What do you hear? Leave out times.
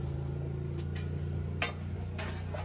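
Claas Arion 430 tractor's diesel engine idling with a steady low hum.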